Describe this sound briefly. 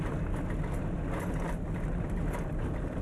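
Vehicle driving along a bumpy gravel road: a steady low rumble of engine and tyres, broken by frequent short knocks and jolts from the rough surface.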